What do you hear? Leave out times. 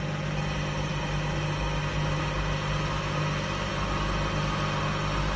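Hoover front-loading washing machine in a suds lock, where too much foam has interrupted the spin.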